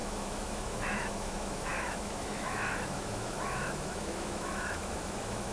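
A crow cawing five times, about a second apart, over a steady low background hum.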